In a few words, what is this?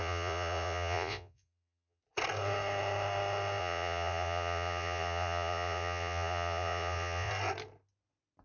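citrus juicer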